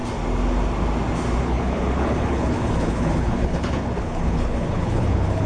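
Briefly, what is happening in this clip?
Volvo B12M bus's diesel engine and drivetrain heard from inside the cabin as the bus pulls away from a stop.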